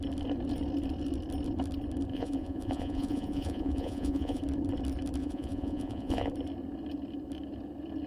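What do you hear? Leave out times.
Riding noise picked up by a handlebar-mounted camera on a moving bicycle: a steady drone with low rumble from wind, tyres and frame vibration, and a few knocks and rattles as the bike goes over bumps in the road.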